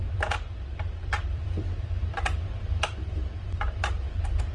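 USB flash drive being fitted into a laptop's side USB port: a handful of sharp, irregularly spaced clicks and taps of plastic and metal as the plug meets the socket. A steady low hum runs underneath.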